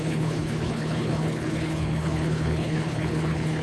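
Steady low background hum with a faint even hiss, with no distinct knocks or clicks.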